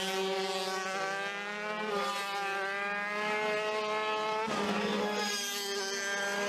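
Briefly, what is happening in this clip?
Motorcycle engine revving hard and continuously.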